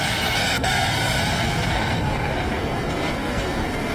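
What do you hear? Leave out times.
Firefly Alpha rocket's first-stage kerosene engines firing through ignition and liftoff: a loud, steady rushing rumble.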